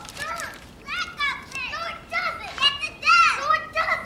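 Children's high voices calling out and shrieking as they play, several short cries overlapping.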